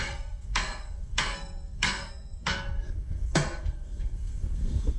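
Hammer blows on a steel plate: six sharp, ringing metallic strikes about two-thirds of a second apart, the last coming a little later.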